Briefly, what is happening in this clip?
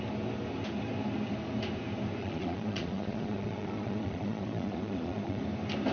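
Narrow-gauge electric train of the Rhaetian Railway running along the track: a steady rolling noise with a low hum, broken by a scattering of sharp clicks from the wheels on the rails.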